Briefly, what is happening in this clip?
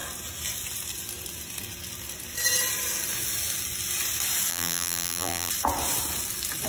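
Shallots sizzling in olive oil in a stainless steel frying pan.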